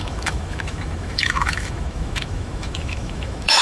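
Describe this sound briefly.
Twigs burning in a small stainless-steel folding wood stove: irregular sharp crackles and pops over a steady low rush of flame.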